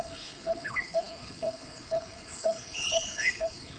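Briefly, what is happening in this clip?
Forest sounds.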